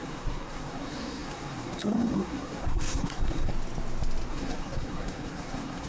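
Handling noise from a phone being turned around and carried: rubbing, low knocks and small clicks, busiest from about three seconds in, over a steady low hum.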